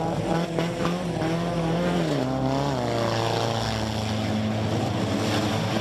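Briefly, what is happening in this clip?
Several compact demolition derby cars' engines revving at once, loud and continuous, with their overlapping pitches climbing and dropping again and again as the cars accelerate and back off in the mud.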